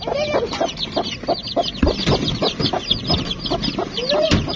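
Young chicks peeping nonstop, short high cheeps sliding down in pitch several times a second, with a mother hen clucking now and then. A few sharp knocks about one and a half seconds in and near the end.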